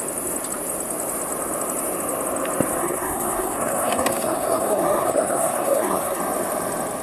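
Steady high-pitched chirring of insects in summer grass, under a distant engine rumble that swells over a few seconds and fades near the end. A single sharp click about two and a half seconds in.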